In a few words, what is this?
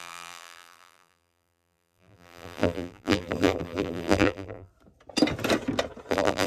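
fillet knife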